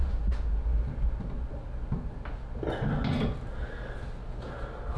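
Pliers and a screwdriver working a new shower arm tight in its wall fitting: soft knocks, clicks and scrapes of metal tools, over low handling rumble, with one louder rush of noise about three seconds in.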